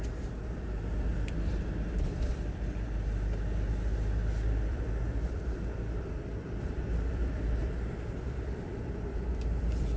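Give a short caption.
Steady low rumble of a car's engine and tyres heard from inside the cabin while driving.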